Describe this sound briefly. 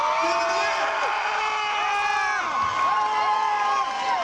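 Loud crowd cheering and screaming, many voices holding long high shouts over one another without a break.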